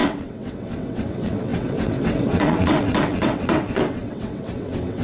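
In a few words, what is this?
power hammer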